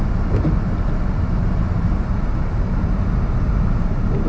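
Steady low rumble of a car driving through heavy snow, heard from inside the cabin: road and wind noise with no distinct events.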